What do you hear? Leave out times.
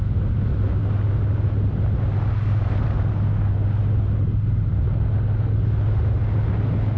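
Motorcycle engine running steadily at road speed, with wind noise on the microphone swelling now and then.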